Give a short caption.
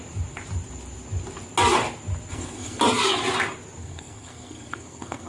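Metal spatula clacking and scraping against a metal pan as a shrimp and long-bean coconut curry is stirred.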